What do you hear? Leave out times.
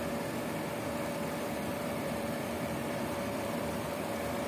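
Yanmar AG600A rice combine harvester running while cutting and threshing rice. Its diesel engine and machinery make a constant drone, with a steady whine over it.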